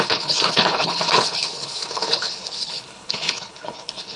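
Paper and thin card rustling and crackling as a poster and other paper inserts from a CD album package are handled. A quick run of crinkles in the first second and a half, then sparser rustles.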